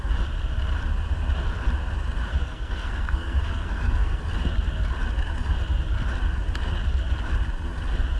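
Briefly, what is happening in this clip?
Inline skate wheels rolling steadily on asphalt, a continuous road rumble mixed with wind buffeting the camera microphone.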